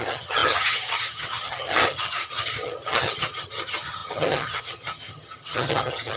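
Soapy wet white clothes scrubbed by hand in a plastic basin, the fabric rubbed against itself in a run of uneven rubbing strokes.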